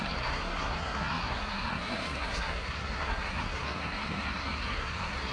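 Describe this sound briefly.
A John Deere 4455's 7.6-litre six-cylinder diesel engine runs steadily under load while pulling a five-furrow reversible plough.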